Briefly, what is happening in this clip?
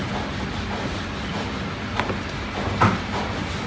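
A small wooden rolling pin rolling back and forth over dough wrappers on a floured wooden board, with soft rubbing.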